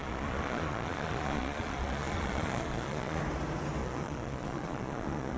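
Road traffic noise: passing vehicles giving a steady rush with a low engine rumble underneath.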